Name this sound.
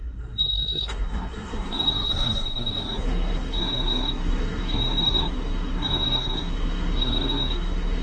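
diesel engine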